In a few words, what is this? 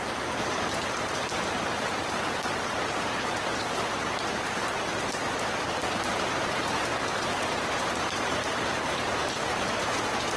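rain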